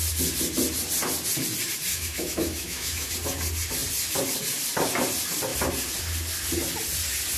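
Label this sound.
sandpaper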